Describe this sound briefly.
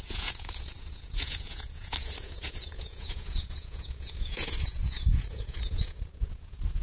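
Rabbits biting and chewing a raw cabbage leaf: a quick, irregular run of small crisp crunches and tearing clicks, with a few louder bites among them.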